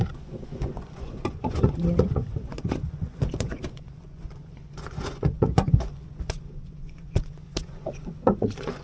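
Scattered clicks and knocks of gear being handled on a small fishing boat, over a steady low hum.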